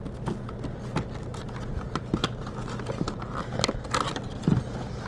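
Cardboard box and paper packaging being handled: irregular light taps, clicks and rustles as a brush-set box is lifted from a shipping box, the loudest knocks a little before four seconds in.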